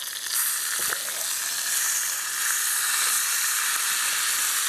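Pork steaks sizzling over hot wood ashes as homemade wine is poured onto them: a steady hiss that swells about half a second in and holds, with a few faint ticks.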